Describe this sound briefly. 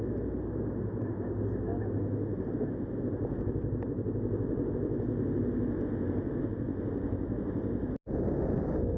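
Motorcycle engine running under a steady rumble of road and wind noise on a helmet camera.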